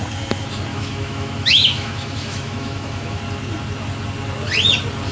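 A bird calling twice, about three seconds apart: two short, high, sweeping chirps over a steady low hum.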